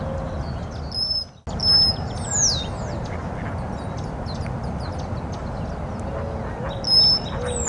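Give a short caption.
Birds calling over a steady low background: repeated sharp whistles sweeping downward, short rapid trills of about five notes, and low short calls.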